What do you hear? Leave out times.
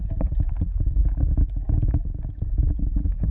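Underwater rumble and crackle picked up by a submerged camera in a river. A steady low hum runs under it, with many short clicks and pops.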